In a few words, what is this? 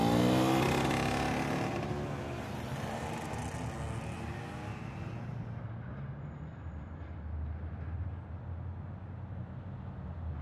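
sound effect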